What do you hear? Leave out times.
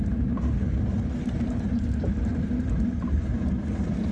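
Small fishing boat's engine running steadily at low revs, keeping the boat in position.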